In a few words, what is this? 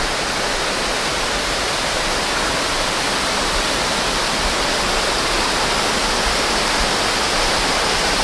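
flowing water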